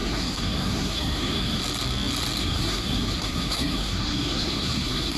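Philips Series 1000 electric shaver trimming a moustache: a faint, steady buzz, with a few light clicks as it cuts.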